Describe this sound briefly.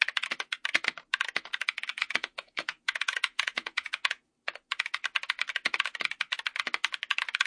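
Fast typing on a mechanical keyboard with Kailh Super Speed Silver linear switches, MT3-profile PBT keycaps, FR4 plate and aluminium case: a dense stream of key strikes.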